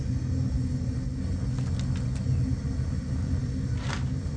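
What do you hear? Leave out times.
Pot of fish cake soup boiling on a gas burner, giving a steady low rumble, with a couple of faint utensil clinks against the pot.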